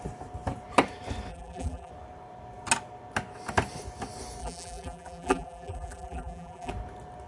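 Small screwdriver clicking and scraping against the screw heads of a power supply's screw terminal block as the mains wires are tightened down: a dozen or so sharp, irregular clicks.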